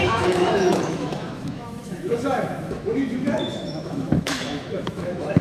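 A basketball bouncing on a gym's hardwood floor a few times, once near the start and twice near the end, under people talking in the gym.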